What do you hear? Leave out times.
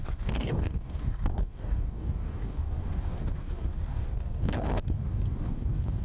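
Wind buffeting a helmet camera's microphone on a fast downhill mountain-bike run, a dense loud rumble, with the bike rattling over the dirt trail and a few sharper hits.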